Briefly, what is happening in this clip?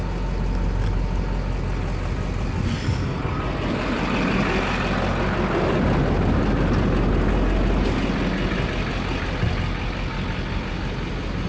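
Pickup truck engine idling steadily.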